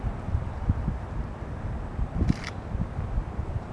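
Handheld camera handling noise with low wind rumble on the microphone, and a brief hiss about two and a half seconds in.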